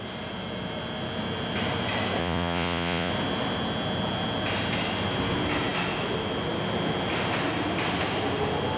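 EF64 electric locomotive standing at the platform with its equipment running: a loud, steady hum and hiss with a constant high-pitched tone, dotted with short, sharp clicks.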